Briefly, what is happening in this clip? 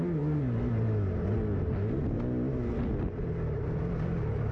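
Motocross dirt bike engines revving hard, the engine pitch climbing and falling over and over as the throttle is opened and shut through the jumps, with more than one bike heard at times.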